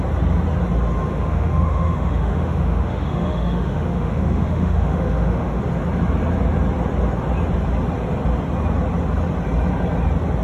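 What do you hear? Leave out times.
Steady low rumble of distant city traffic, with no firework bangs.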